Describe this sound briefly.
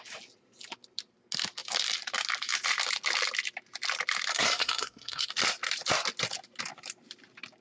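Plastic shrink-wrap and foil card-pack wrappers being torn and crinkled as a sealed box of football trading cards is opened and its packs taken out: irregular bursts of crackling and tearing with short pauses between them.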